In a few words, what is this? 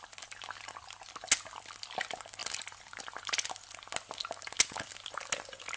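frying pan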